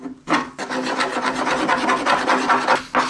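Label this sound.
belt sander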